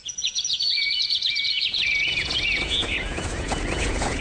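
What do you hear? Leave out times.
Small birds chirping and calling repeatedly in a forest ambience.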